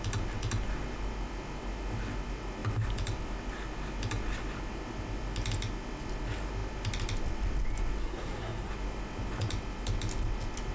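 Computer keyboard typing: faint, scattered keystrokes with pauses between them.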